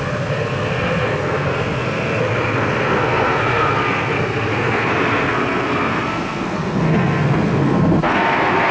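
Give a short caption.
Four-engine turboprop of a C-130 Hercules transport heard from the cockpit on final approach.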